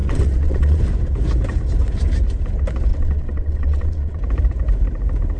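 Jeep Rubicon driving slowly over a rough gravel logging road, heard from inside the cab: a steady low rumble with many short clicks and knocks from the rough ground.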